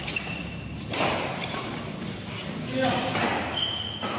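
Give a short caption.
Badminton doubles rally: irregular sharp smacks of rackets striking the shuttlecock and thuds of players' footwork on the court, with players calling out between shots.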